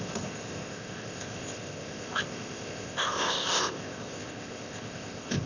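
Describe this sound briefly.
A half-year-old puppy sniffing as she searches.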